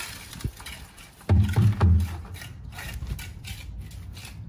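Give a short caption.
Wet concrete being tipped from a bucket into the hollow cores of cinder blocks and worked in by hand with a trowel: irregular scraping and slopping.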